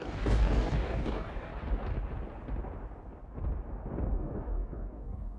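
Rolling thunder, likely a stock effect under the channel's logo intro: a sudden loud crack just after the start, then irregular rumbling swells that slowly fade and cut off abruptly.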